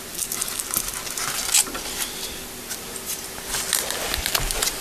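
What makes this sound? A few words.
gloves handling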